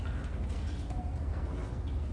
Gamle Oslo, Norway - On the pier, close to the opera. The Underworld Special.
Walking on the pier close to the Oslo opera recording. The ferry going to Denmark on the other side of the harbour. Recording in a water dripping cave underneath the pier.
Recorded with a Zoom H4n.
30 August